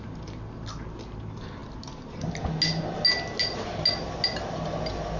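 Metal spoons clinking against ceramic bowls during a meal: after a quiet start, a run of about six short ringing clinks, a few per second, begins about halfway through.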